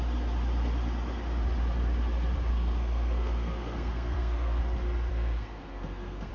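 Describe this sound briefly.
TransPennine Express Class 185 diesel multiple unit departing, its diesel engine running under power as it pulls past and away.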